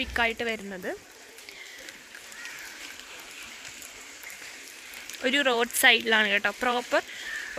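A woman speaking, in two short stretches with a quiet pause of faint outdoor background between them.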